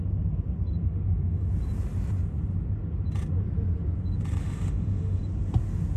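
Steady low outdoor rumble. Two brief camera-shutter sounds come a little past the middle: a sharp click, then a second, half-second shutter sound about a second later.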